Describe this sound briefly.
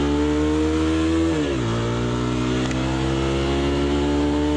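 Vento Hyper 280 motorcycle accelerating hard from a standing start. The engine revs climb.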